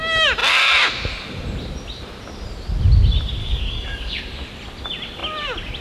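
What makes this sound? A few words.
cockatoo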